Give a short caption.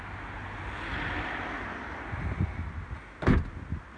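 The Audi A1 hatchback's tailgate being shut.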